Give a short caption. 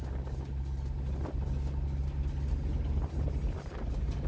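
Chevrolet Kommando's straight-six engine running at a steady speed while driving, heard from inside the cabin, with tyres rumbling over a gravel road.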